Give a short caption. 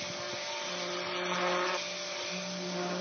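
Pressure washer running steadily with a high whine.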